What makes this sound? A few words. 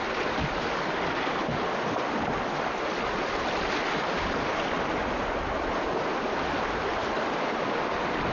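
river rapids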